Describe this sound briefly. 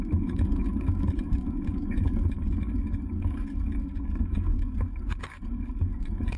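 Steady loud rumble of a dog scooter rolling fast over a rough dirt forest track, carried through the handlebar-mounted camera along with wind on the microphone.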